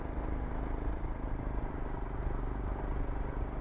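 Royal Enfield Himalayan's single-cylinder engine on its stock exhaust, running steadily in second gear under way, carrying a pillion passenger.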